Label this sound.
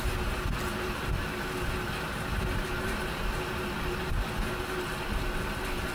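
background noise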